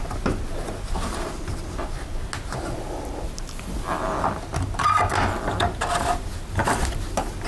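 Washing machine drain pump filter handled and pushed back into its plastic housing: soft rubbing and scraping with a few light clicks, loudest about four and a half seconds in.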